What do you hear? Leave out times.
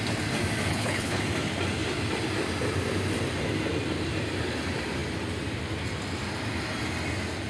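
Double-stack intermodal freight train rolling slowly past over a grade crossing: a steady rumble of wheels and cars on the rails, with some clickety-clack.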